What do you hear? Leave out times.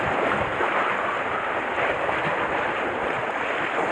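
Sea water washing and surging among the rocks and concrete blocks of a breakwater, a steady rushing noise, with wind buffeting the microphone.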